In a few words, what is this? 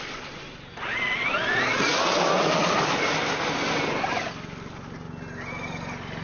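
RC truck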